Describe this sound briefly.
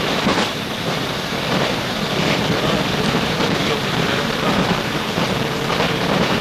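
Inside a Sydney R-set double-deck electric suburban train under way: a steady rumble of the wheels and running gear on the track, broken by a few sharp knocks.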